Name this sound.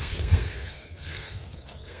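footsteps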